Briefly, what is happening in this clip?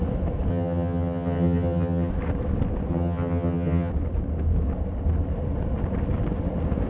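Steady rush of wind on a handlebar-mounted action camera's microphone as a bicycle descends at speed, with the rumble of tyres on asphalt and a few faint knocks from the road.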